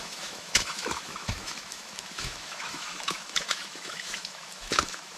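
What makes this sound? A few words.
footsteps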